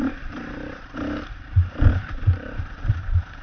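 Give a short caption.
Enduro motorcycle engine running under load on a rough dirt trail.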